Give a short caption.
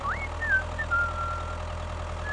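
Tractor engine idling with a steady low drone, with short high whistled chirps over it, a few of them sweeping sharply upward.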